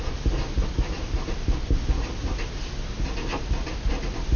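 Felt-tip marker writing on a sheet of paper: faint, quick scratchy strokes as a short line of handwriting goes down.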